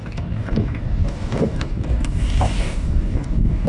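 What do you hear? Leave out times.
Water lapping against an aluminum jon boat's hull, with wind rumbling on the microphone and scattered small knocks and clicks from handling the rod and reel.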